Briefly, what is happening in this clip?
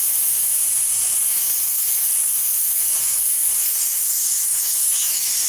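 Handheld sandblaster blasting rust off a steel car door panel: a loud, steady hiss of compressed air and abrasive grit, with a faint steady low hum underneath.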